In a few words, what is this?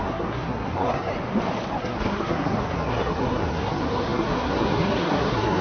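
surf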